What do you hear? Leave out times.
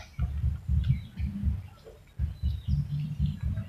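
A litter of puppies nursing from their mother.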